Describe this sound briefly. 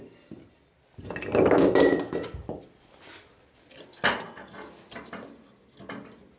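Split wooden kindling knocking and clattering against the metal firebox as a small wood-burning stove is loaded by hand.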